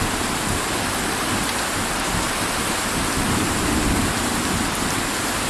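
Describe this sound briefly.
Steady rain with thunder rumbling.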